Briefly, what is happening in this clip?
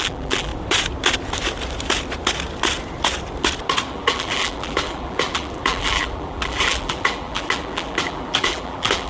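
A handled block of wood beating the butt ends of water-reed thatch to dress it, driving the reeds up into an even face.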